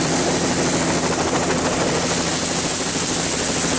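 Helicopter running on the ground with its rotor still turning: a loud, steady rotor and turbine noise with a thin high whine over it.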